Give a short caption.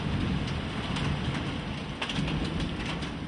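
Hurricane-force macroburst wind driving heavy rain through trees: a loud, continuous rushing roar, with deeper gusts swelling several times.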